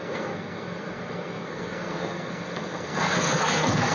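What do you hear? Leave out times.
Caterpillar tracked excavator's diesel engine running steadily while its bucket tears down a brick building, with repeated loud crashes and crunches of breaking brick, wood and debris.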